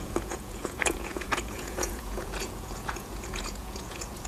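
A person chewing a mouthful of breaded chicken nuggets, with irregular small crunches and mouth clicks, a few a second.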